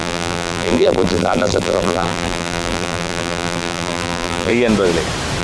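A man's voice speaking two short phrases with long pauses between them, over a steady, even hiss.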